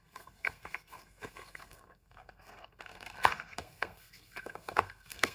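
Cardboard packaging and paper inserts being handled: rustling with scattered short taps and scrapes as a small white box is opened, the loudest about three and a half seconds in.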